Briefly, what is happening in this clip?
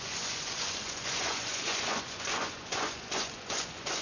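A comb being pulled through bleach-coated hair.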